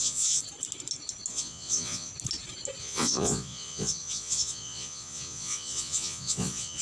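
A lump of butter melting in a hot nonstick wok, crackling with scattered small pops and clicks, one sharper pop about three seconds in.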